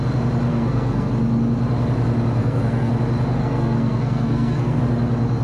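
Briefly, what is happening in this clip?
Husqvarna Rider R214TC front-deck ride-on mower running at a steady engine speed with its cutting deck engaged, mowing grass. An even drone that does not change, with a faint high whine above it.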